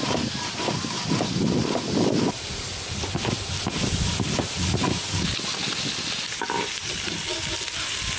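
Pieces of fish frying in hot oil in a kadai (wok), a steady sizzle broken by irregular clicks and scrapes of a spatula turning them in the pan.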